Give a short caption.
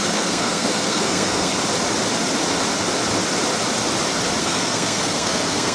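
Shallow mountain stream running over rocks, a small cascade pouring steadily into a pool.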